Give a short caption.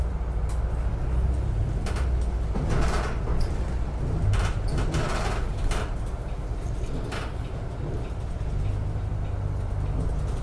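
Interior of a moving city bus: a steady low engine and road rumble.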